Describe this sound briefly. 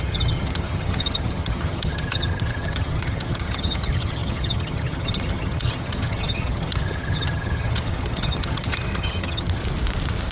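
Small wood fire crackling in a hearth.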